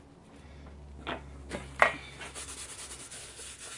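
Hands handling small craft items on a tabletop: two light taps about a second apart, the second the louder, then a run of quick scratchy rubbing strokes.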